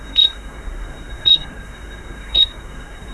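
Short, high key-press beeps from the Mitsubishi GOT HMI's on-screen numeric keypad, running in GT Simulator3, one beep per key as a password of repeated 2s is entered. Three beeps come about a second apart, and a fourth comes right at the end.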